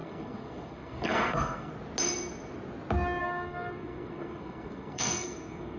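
A tuning fork is struck with sharp knocks. Twice its stem is set on the sonometer's wooden box, and it rings out with one steady tone and bright overtones that fade over a second or more. The fork is driving the stretched sonometer wire to find its resonant length at the raised tension.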